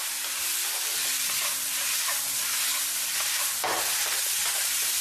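Eggplant and green peppers sizzling in a nonstick wok over high heat while being stir-fried with a wooden spatula: a steady hiss, with a sharp spatula stroke about four seconds in.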